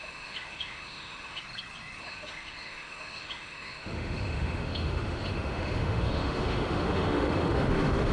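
Crickets chirping steadily. From about four seconds in, an approaching car's engine and tyre noise grows louder until it cuts off suddenly near the end.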